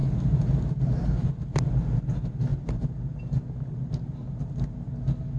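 Steady low hum with faint scattered light clicks and one sharper click about two seconds in: small kitchen handling sounds of a metal measuring cup while a thick glaze is poured over a ham in a slow cooker.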